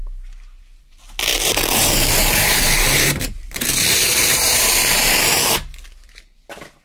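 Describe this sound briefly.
Velcro hook-and-loop strips being peeled apart one after another.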